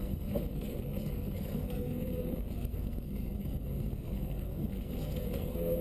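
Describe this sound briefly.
Dacia Duster rally car heard from inside the caged cabin while driving hard: engine and road noise running steadily.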